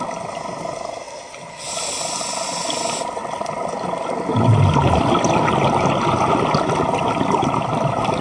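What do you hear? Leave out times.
Underwater scuba breathing through a regulator, two breaths.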